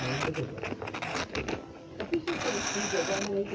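Clockwork motor of a wind-up Capsule Plarail toy engine running while the engine is stuck in place on a plastic turntable, shaking slightly instead of moving. The sound is faint and uneven, cutting out briefly several times.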